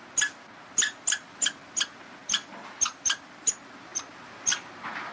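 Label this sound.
animal calls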